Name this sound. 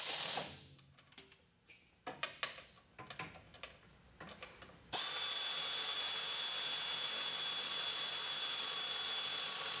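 air ratchet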